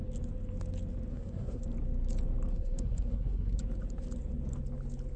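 Wet chewing and biting sounds, many small squelches and clicks, over a steady low rumble with a hum.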